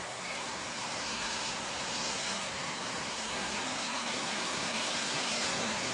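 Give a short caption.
ČD class 754 'brejlovec' diesel locomotive pulling a passenger train away from a station: its V12 diesel engine rising in pitch as it accelerates, growing steadily louder as it approaches and passes close by. In the last part the coaches roll past, their wheels clattering over the rail joints and points.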